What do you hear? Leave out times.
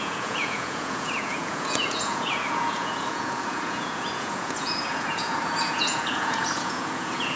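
Outdoor ambience of many small birds chirping, with short high chirps coming thick and irregular throughout over a steady background hiss.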